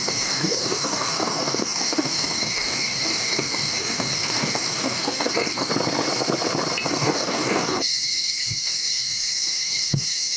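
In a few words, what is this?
frying garlic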